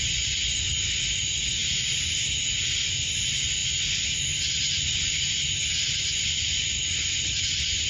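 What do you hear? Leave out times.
A steady, high-pitched chorus of insects with a faint, fast pulsing.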